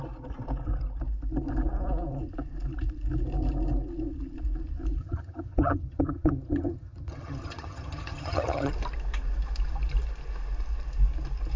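Underwater camera audio: a steady low rumble of water, with a few clicks and knocks as the speargun and its line are handled. About halfway through it turns to a broader hissing wash of water as the diver nears the surface.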